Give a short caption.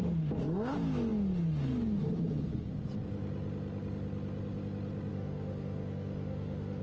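Sports car engine idling.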